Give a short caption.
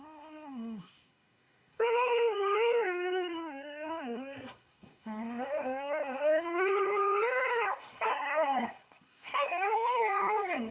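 Young Siberian husky making a series of drawn-out, howl-like vocal calls while play-wrestling with another dog, about seven calls, each wavering up and down in pitch, with short breaks between them.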